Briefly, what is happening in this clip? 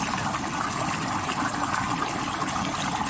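Stream water rushing over rocks in a steady, unbroken flow.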